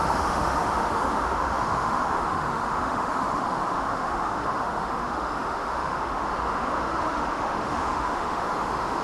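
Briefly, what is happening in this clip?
Distant rushing roar of a four-engine Airbus A380 jetliner at cruising altitude, heard from the ground. It is steady and slowly fades as the aircraft moves away.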